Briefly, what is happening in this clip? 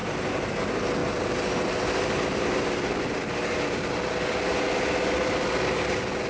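A vehicle engine running steadily in slow stop-and-go traffic, over a constant rush of road and wind noise.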